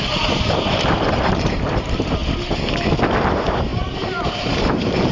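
Steady wind rumble on a handlebar-mounted GoPro HERO3 camera as a BMX bike rolls along, with faint voices in the background.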